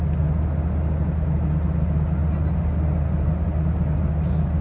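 Steady low drone of a passenger airliner cabin in flight: engine and airflow noise heard from a seat inside the cabin, unbroken throughout.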